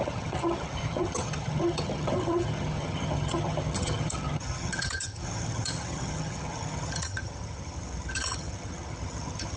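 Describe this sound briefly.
Metal clinks, taps and clicks of hand tools and engine parts being handled on an air-cooled motorcycle cylinder head.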